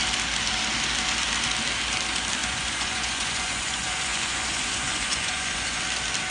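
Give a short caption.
N scale model freight train running on the layout track: a faint steady whir with light, irregular clicking of the cars' wheels over the rail.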